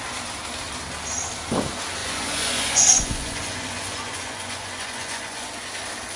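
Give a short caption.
A steady low mechanical hum runs throughout, broken by a few short sharp knocks.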